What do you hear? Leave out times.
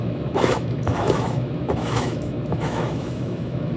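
Fingers scraping and picking food off a plastic plate, a series of short, irregular scrapes.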